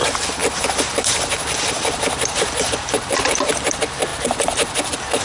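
Axe blade shaving thin curls off a split stick of wood: a run of short scraping strokes with small crackles and clicks as the shavings peel away, coming faster about halfway through.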